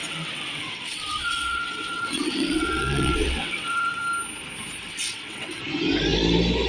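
Diesel engine of a 1999 Peterbilt 320 garbage truck running and revving twice as the truck manoeuvres. A reversing alarm beeps three times about a second apart, and a brief air hiss comes about halfway through.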